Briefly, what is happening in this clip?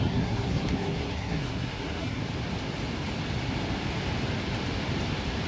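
Steady rain hissing.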